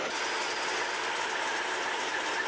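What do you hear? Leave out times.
English Electric Class 37 diesel locomotive passing under power with a train of coaches.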